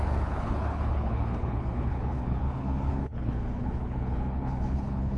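Benelli TRK 502X motorcycle's parallel-twin engine running steadily under way on a dirt road, with wind and road noise. A brief break comes a little over three seconds in.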